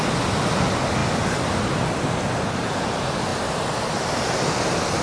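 Steady wash of ocean surf mixed with wind noise on the microphone.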